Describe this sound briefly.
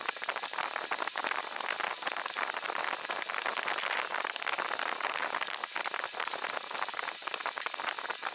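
Scissors snipping through printed transfer paper, with the paper rustling as it is handled: a dense run of crisp crackles and snips.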